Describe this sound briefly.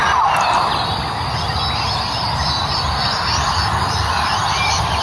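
Butcherbirds calling with fluty, gliding notes among many other birds chirping in a dawn chorus.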